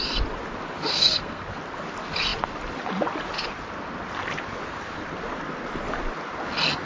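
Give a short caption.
Drift boat drifting on a fast clear stream: water running and lapping along the hull.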